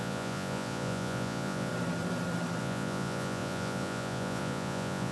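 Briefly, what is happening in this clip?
Steady hum of a running workshop machine motor.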